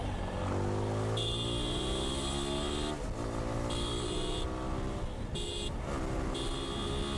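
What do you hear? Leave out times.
Motorcycle engine pulling through the gears while riding: its pitch rises under throttle and drops at each shift, over and over.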